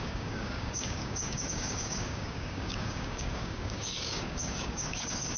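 Small birds chirping in short twittering bursts over a low outdoor background, with a few light clicks of chopsticks and a plastic spoon against a takeaway food tray, and a short burst of eating noise about halfway through as a spoonful is taken.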